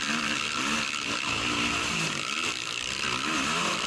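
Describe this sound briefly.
Racing quad (ATV) engine heard from an onboard camera, its revs rising and falling again and again through the gears and corners, under a heavy rush of wind noise on the microphone.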